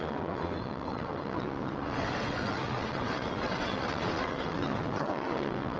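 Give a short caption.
Heavy excavators demolishing a concrete structure.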